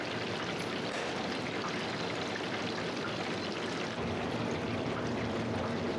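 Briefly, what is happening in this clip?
Breaded cutlets deep-frying in a commercial fryer: a steady sizzle of hot oil.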